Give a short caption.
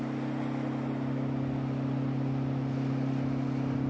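Pilot boat's engines running at speed, a steady, even drone over the hiss of wind and spray from its bow wave.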